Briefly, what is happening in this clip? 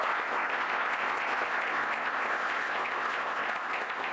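Audience applauding in a theatre after a dance performance ends.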